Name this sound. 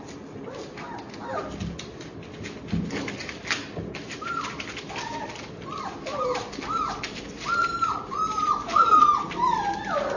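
puppy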